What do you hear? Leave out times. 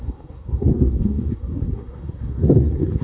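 A man drinking beer from a glass in gulps.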